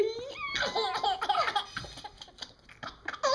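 A baby's belly laughs: a string of high-pitched laughs in several bursts, loudest right at the start.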